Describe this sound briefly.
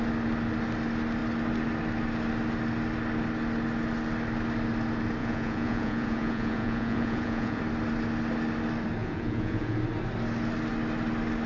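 Combine harvester running steadily while harvesting corn, heard from inside the cab.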